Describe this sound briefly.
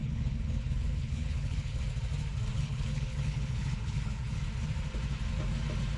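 565 cubic inch big-block Chevrolet V8 in a Holden HQ Monaro idling steadily close by.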